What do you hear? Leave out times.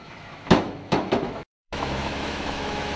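Diesel engine of heavy earthmoving machinery working.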